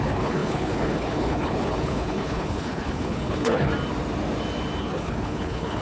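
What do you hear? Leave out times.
Grumman Olson step van's engine running as the van creeps forward down a lowboy trailer deck.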